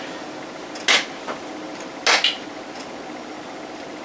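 Three sharp hand claps about a second apart, the last followed by a quick second smack.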